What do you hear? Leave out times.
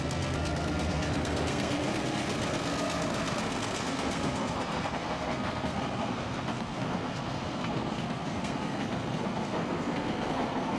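Old WAGR A class diesel locomotive approaching under power with a steady low engine drone that grows louder.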